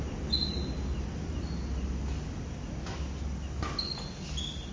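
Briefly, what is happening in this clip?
Badminton rally.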